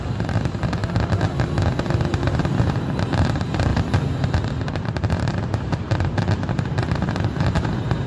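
Fireworks finale barrage: aerial shells bursting in rapid, continuous succession, many overlapping booms merging into a steady rumble with no break.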